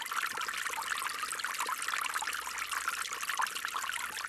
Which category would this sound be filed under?
Soundscapes > Nature